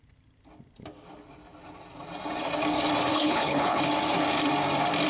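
Electric drive motors of a scratch-built RC bulldozer starting up and turning its gears and roller chains on a test run. A couple of faint clicks come first; from about half a second in, a mechanical whir builds, then holds loud and steady.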